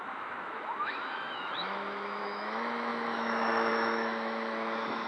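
Small brushless electric motor (Turnigy 2730, 1300kv) on a foamboard RC plane, spooling up with a quick rising whine about a second in, then running steadily with a propeller buzz at take-off power over a steady rushing noise.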